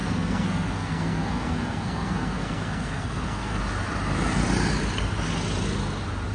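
Street traffic: a steady low rumble of engines and tyres, with a vehicle passing close about four and a half seconds in.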